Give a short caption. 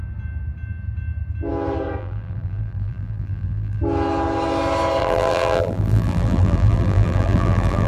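Nathan Airchime K5HL five-chime locomotive horn on GE freight locomotives, blowing a multi-note chord. A short blast and a long blast come first.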